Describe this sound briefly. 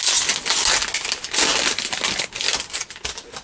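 A foil trading card pack being torn open and crinkled by hand.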